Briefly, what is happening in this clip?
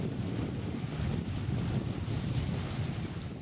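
Small waves of shallow, muddy seawater washing over rock ledges and mudflat at the water's edge.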